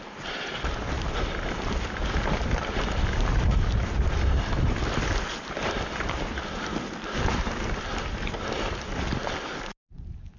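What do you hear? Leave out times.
A mountain bike rolling over a rough grassy moorland track, with tyre noise, a few light rattling knocks and wind buffeting the camera microphone as a low rumble.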